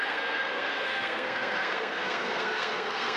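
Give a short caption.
Boeing 747-400's four Rolls-Royce RB211 turbofans climbing away after takeoff: a steady, loud jet roar with a whine that slowly falls in pitch as the jumbo recedes.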